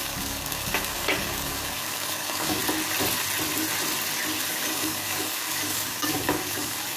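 A thin tomato-sauce masala sizzling in an aluminium kadai as a spatula stirs it, with a few clicks and scrapes of the spatula against the pan. A little water has just gone into the hot oil and sauce.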